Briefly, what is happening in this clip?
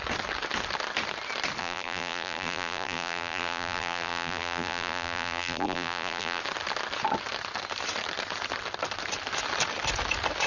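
Knife carving a block of wood: a rapid run of short, crisp cuts and cracks as the blade bites into the grain.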